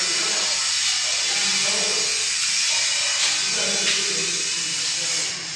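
A steady hiss with faint voices underneath; the hiss drops away about five and a half seconds in.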